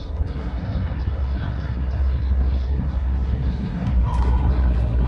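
Outdoor town ambience: a steady low rumble with faint, short high chirps, and a brief steady tone about four seconds in.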